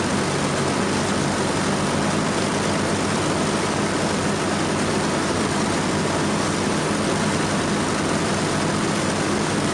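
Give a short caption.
Four Merlin V12 piston engines of an Avro Lancaster bomber running together at a steady, unchanging speed during a ground run, with the propellers turning.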